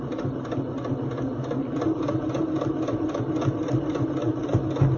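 Electric sewing machine running steadily, stitching a short seam: a continuous motor hum with a fast, even patter of needle strokes, getting a little louder about two seconds in.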